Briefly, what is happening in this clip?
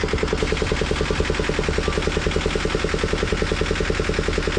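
Small Yanmar marine diesel starting and running with a fast, even clatter while its impeller draws cooling water through a hose from a sink.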